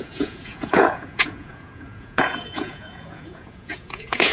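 Cricket ball striking the bat and bouncing on a concrete net pitch: a few sharp knocks, with a loud one about a second in and a quick cluster near the end.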